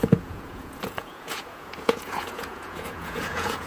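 Hands handling whole raw fish in a basin: a few scattered wet slaps and taps, loudest in the first half-second, then a soft rubbing rustle a little after three seconds in as seasoning is worked into the fish.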